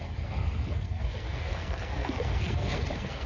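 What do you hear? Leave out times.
Wind buffeting the microphone as a steady low rumble, over the faint wash of shallow bay water.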